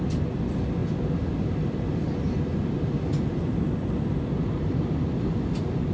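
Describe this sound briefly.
Steady low roar of engine and airflow noise inside a jet airliner's cabin in flight, heard from a window seat, with a few faint clicks.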